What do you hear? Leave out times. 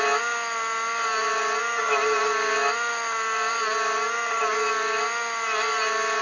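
Rayco RG1635 Super Jr. stump grinder running steadily as its cutter wheel works the stump, the engine's pitch dipping and recovering again and again under the load.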